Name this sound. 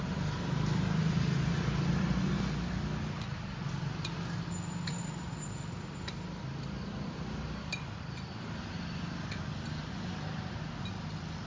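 hum and bottles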